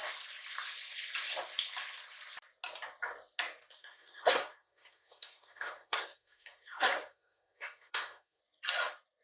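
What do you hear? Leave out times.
Sliced onions frying in oil and ghee in an aluminium pressure cooker.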